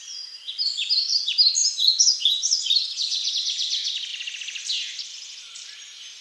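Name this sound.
bird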